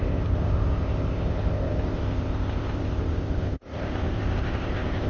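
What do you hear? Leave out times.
Helicopter in flight heard from inside its open-door cabin: a steady low rotor drone under a dense rush of engine and wind noise.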